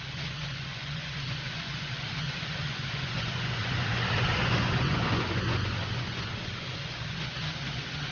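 Large belt-driven wood lathe running with a vase blank spinning, a steady motor hum, with the hiss of a turning tool cutting the wood that grows louder about three to five seconds in.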